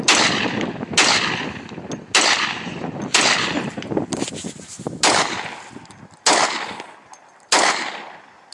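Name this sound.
gunshot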